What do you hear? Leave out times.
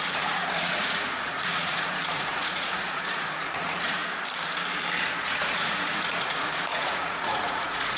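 Glass marbles and plastic balls rolling and clattering around a plastic swirl-funnel bowl of a marble run and dropping into a tray of balls below: a continuous dense rattle of many small clicks and taps.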